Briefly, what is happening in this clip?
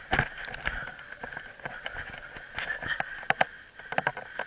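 Mountain bike ridden over a dirt singletrack: irregular rattles and knocks as it goes over bumps and roots, over a steady hiss.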